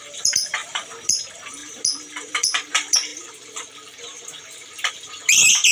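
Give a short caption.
Caged Fischer's lovebirds singing the long, rapid, high-pitched chattering trill that keepers call ngekek.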